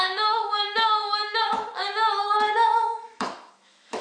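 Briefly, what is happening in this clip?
A woman singing sustained, wavering notes to her own nylon-string classical guitar.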